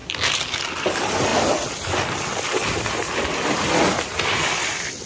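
Dry cattle feed rustling and crunching as it is poured and stirred in a cow's feeding place, a continuous hiss that starts about half a second in and fades near the end.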